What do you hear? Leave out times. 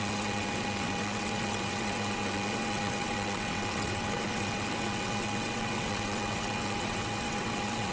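Tractor pulling a pneumatic seed drill while drilling.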